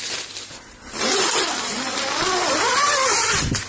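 Nylon tent door zip being pulled along: a rasp whose pitch rises and falls with the speed of the pull, with tent fabric rustling before it. A short knock near the end.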